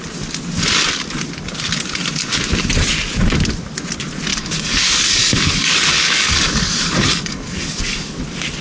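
Small sauce sachets and a food pouch being torn open and handled: several short crinkles and tears of packaging, the loudest about half a second in and around the middle.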